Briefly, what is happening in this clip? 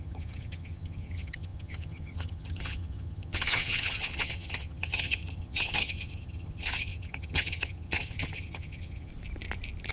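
Close handling sounds of unhooking a bass: scattered sharp clicks and rattles of fishing pliers and the treble hooks of a topwater plug.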